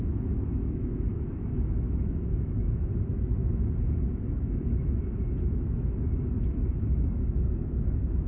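Steady low rumble of a Joetsu Shinkansen train running at speed, heard from inside the passenger car, with a couple of faint light ticks in the middle.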